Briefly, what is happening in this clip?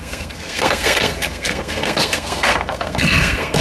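Cardboard box and plastic insert of a Pokémon card collection box being handled and emptied.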